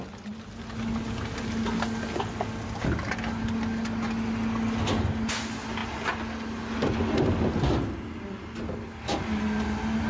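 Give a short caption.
Rear-loading garbage truck's engine and hydraulics running as its cart tipper lifts a wheeled plastic trash cart, dumps it into the hopper and lowers it again, with repeated knocks and clanks of the cart against the tipper and some squeals.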